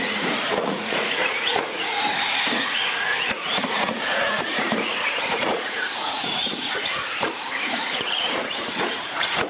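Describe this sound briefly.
A pack of radio-controlled UTV race cars launching all at once and racing on a concrete floor: a dense, loud mix of many small motors whining and tyres squealing, with scattered clicks and knocks.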